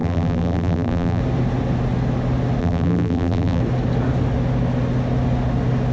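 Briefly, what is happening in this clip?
Spirit box radio sweep giving a steady hiss of static over a low hum.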